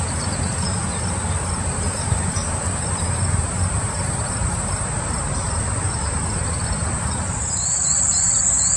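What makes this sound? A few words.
crickets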